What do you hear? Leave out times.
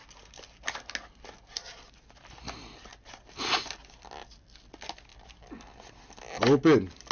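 Plastic wrapping on a pack of Bowman Sterling baseball cards being torn open and crinkled, with irregular crackling and rustling as the cards are handled.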